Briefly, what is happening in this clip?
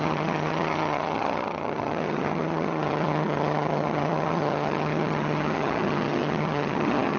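Helicopter flying overhead, its rotor and engine running steadily and loudly.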